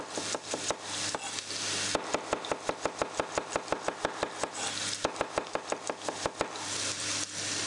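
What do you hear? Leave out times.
Chef's knife chopping garlic cloves on a wooden cutting board in runs of quick strokes with a few short pauses, over the steady sizzle of onions sautéing in oil in a frying pan.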